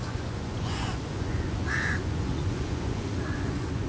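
A crow cawing three times: about a second in, louder at two seconds, and faintly near the end, over a steady low background rumble.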